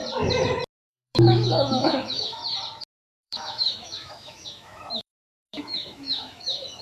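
Chickens clucking in quick repeated calls, the sound cutting out in short gaps every second or so, with a brief low steady tone about a second in.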